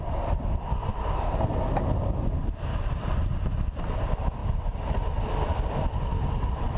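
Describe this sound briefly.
Wind rushing over a pole-held action camera's microphone, mixed with the rolling noise of longboard urethane wheels on asphalt during a fast downhill run. It is steady throughout.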